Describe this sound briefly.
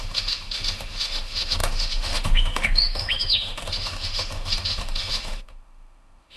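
Rapid clicking of a computer keyboard being typed on, mixed with high chattering bird chirps and a few quick whistled notes.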